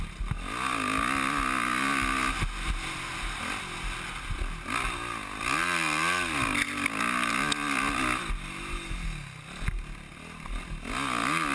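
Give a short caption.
Motocross dirt bike engine revving hard, its pitch rising and falling over and over as the rider works the throttle and gears.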